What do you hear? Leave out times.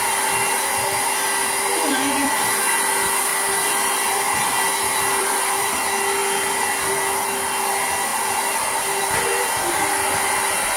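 Handheld cordless vacuum cleaner running steadily, a constant motor whine with airflow hiss, as its crevice nozzle is worked over a tabletop to suck up debris.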